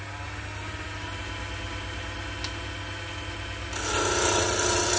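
Draper benchtop wood lathe motor running with a steady hum. About three and a half seconds in, a freshly sharpened turning chisel cuts into the spinning wooden spindle blank with a loud shaving hiss that stops abruptly after about a second and a half.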